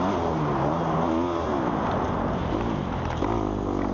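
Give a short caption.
Dirt bike engine at close range, its pitch rising and falling over and over as the throttle is opened and closed while riding.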